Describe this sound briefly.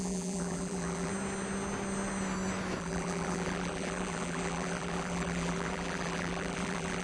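Electric motors and propellers of an FPV multirotor drone humming steadily, heard from a camera on board with wind noise over them.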